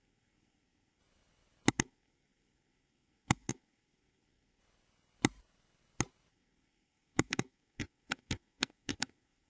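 Computer mouse clicks, several in quick pairs, then a rapid run of about nine keyboard keystrokes about seven and a half seconds in, typing a word, and one last click near the end. Faint, against near silence.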